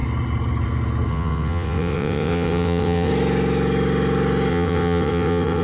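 Full-size SUV V8 engines run hard during burnouts. About one and a half seconds in, the engine note changes to one held at high revs that slowly creeps higher as the rear tyres spin.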